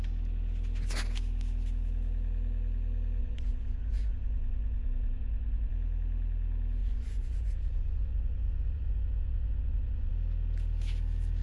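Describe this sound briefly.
Toyota Previa's 2.0 D-4D four-cylinder turbodiesel just after a cold start at about freezing.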